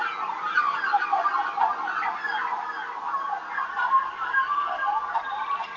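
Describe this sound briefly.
A dense chorus of many small birds chirping and chattering at once.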